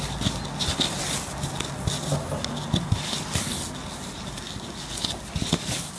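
Irregular soft scratching and small taps of hands working a needle and wool yarn through a rug's foundation, close to the microphone, over a low hum.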